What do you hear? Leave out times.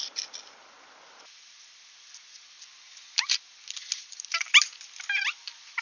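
Metal spatula scraping and tapping against a small glass dish.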